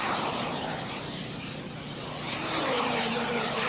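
Radio-controlled model jet flying past: its loud, high rushing noise fades away over the first second or so. From about two and a half seconds in, a lower hum slowly falls in pitch.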